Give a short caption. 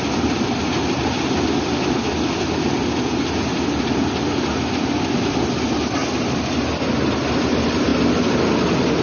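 Tractor-driven paddy thresher running under load as sheaves are fed into its drum, together with the Sonalika DI 745 tractor engine driving it: a steady, dense mechanical din.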